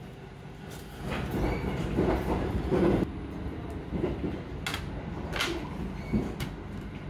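Steady running rumble of the train carriage under close handling of a commemorative stamp set: a card slid out of its basket with a rustle, louder about one and a half to two and a half seconds in, then a plastic ink-pad case and rubber stamp knocking and clicking a few times, the sharpest about four and a half to six and a half seconds in.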